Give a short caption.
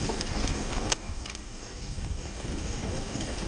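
Mountain bike descending a dirt and gravel trail at speed: steady wind rumble on the microphone and tyre noise over the ground, with several sharp knocks as the bike hits bumps.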